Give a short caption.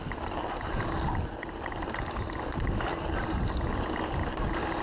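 Mountain bike riding fast down dry dirt singletrack: steady tyre noise on the trail with frequent sharp clicks and rattles from the bike over roots and stones, and bouts of low wind rumble on the microphone.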